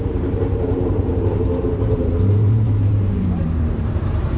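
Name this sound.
motorcycle engine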